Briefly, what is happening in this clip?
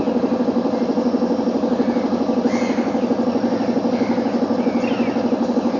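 A steady low hum with a fast, even pulse.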